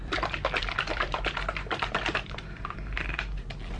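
Rapid clicking and rattling of a plastic medicine bottle and a purple oral syringe being handled. The clicks come thick for the first two and a half seconds, then a few scattered ones near the end.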